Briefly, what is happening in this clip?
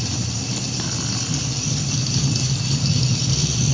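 Small electric drive motors of line-follower robots whining steadily at a high pitch, with a low hum underneath, the whine swelling and easing slightly as the robots steer along the line.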